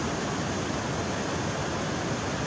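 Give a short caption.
A river in flood rushing through a concrete-walled channel, a steady unbroken torrent of churning water.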